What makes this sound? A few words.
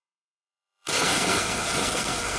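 room tone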